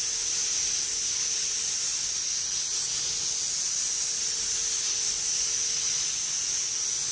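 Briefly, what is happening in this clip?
Steady hiss of compressed air from a gravity-feed paint spray gun spraying base coat, with a faint hum underneath that comes and goes.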